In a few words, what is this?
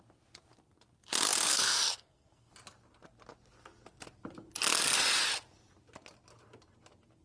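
impact wrench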